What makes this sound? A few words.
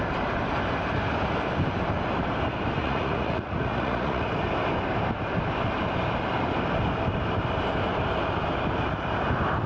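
freight train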